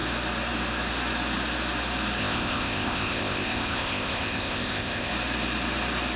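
A tool and cutter grinder running steadily, its motor humming and its wheel spinning with nothing against it.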